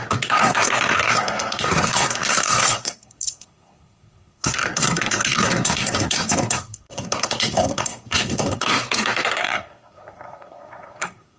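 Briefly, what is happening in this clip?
Glass marbles rolling down a wooden HABA marble run, clattering rapidly over the wooden pegs of its slopes. It comes in several runs of dense clicking with short silent breaks between them.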